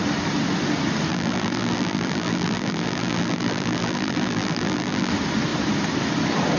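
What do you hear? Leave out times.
Water spraying from a garden hose onto an elephant calf and the ground.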